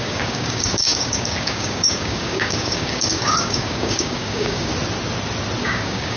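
Small dogs play-wrestling on a bed: collar tags jingling in short scattered rattles, mostly in the first half, with scuffling on the bedding and a faint brief dog whine.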